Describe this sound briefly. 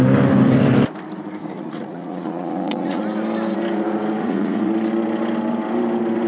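Several small Fiat race-car engines running hard around a dirt track, their pitch rising and falling as they accelerate and change gear.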